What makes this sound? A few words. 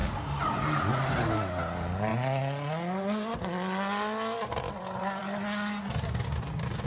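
rally car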